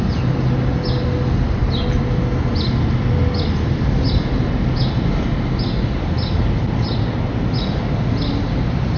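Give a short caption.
Waterfront city ambience: a steady low hum of distant traffic and the city.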